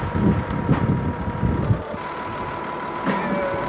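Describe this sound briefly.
Diesel engines of farm machinery running, heard in a string of short clips that cut from one to the next.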